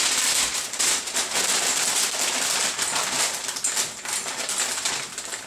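Brown kraft paper wrapping being pulled open and crumpled off a drum hardware stand, a dense crackling rustle with a sharp crack about a second in, easing off toward the end.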